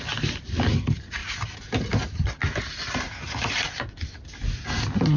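A bone folder rubbed over the score lines of a sheet of patterned paper, burnishing the creases: a run of short, irregular scraping strokes, with a sharp click about two and a half seconds in.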